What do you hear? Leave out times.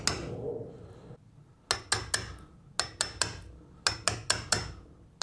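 Hammer tapping a wood chisel: light, sharp strikes in quick runs of four or five, chopping out a butt-hinge recess in the edge of a door.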